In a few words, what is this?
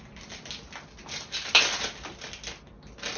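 plastic wrapper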